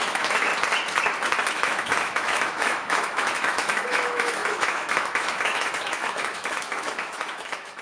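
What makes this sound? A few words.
applause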